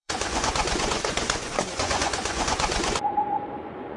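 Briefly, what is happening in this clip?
The last moment of a bald eagle's high, piping call.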